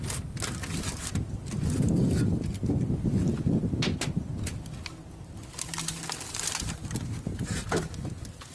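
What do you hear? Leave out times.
Aluminium foil crinkling in short, sharp crackles as hands handle a whole fish lying in foil, over a low steady rumble.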